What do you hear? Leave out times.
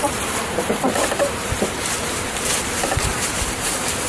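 Chickens clucking faintly in short, scattered calls.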